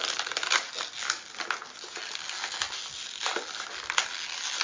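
Clear plastic action-figure packaging crinkling and crackling in a child's hands as it is opened, with many short sharp crackles.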